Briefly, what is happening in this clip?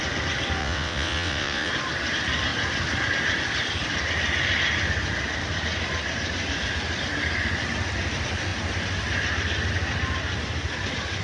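Amtrak bilevel passenger train rolling slowly past on the tracks, a steady rumble of wheels on rail with a thin high tone running through it.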